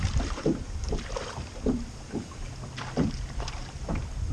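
Wind buffeting the microphone over choppy water lapping against a plastic kayak hull, with many scattered small knocks and splashes.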